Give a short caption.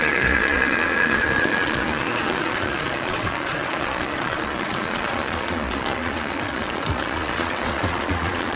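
Lionel O-gauge model freight train running on the layout's track, its car wheels clicking rapidly and steadily over the rail joints.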